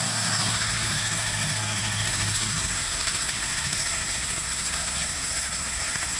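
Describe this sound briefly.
Engine running steadily at a low, even hum.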